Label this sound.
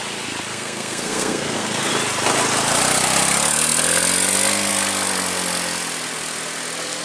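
motorcycle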